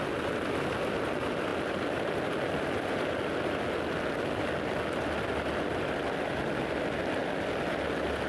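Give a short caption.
Heavy rain pouring onto pavement and roads, a loud, steady hiss.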